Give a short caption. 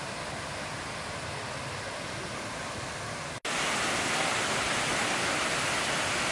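Fountain water rushing and splashing steadily as sheets of water pour down a wall into a pool.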